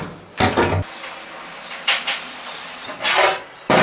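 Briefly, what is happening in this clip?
Rusty iron axe head being scrubbed with a brush in a stainless steel sink, fast even back-and-forth strokes in two long spells, cleaning off the sludge left by electrolysis rust removal. Two sharp knocks come before the scrubbing.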